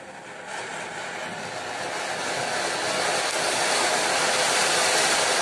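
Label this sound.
firework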